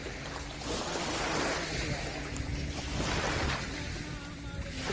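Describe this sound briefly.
Small waves breaking and washing up a sandy shore in repeated surges, with wind rumbling on the microphone.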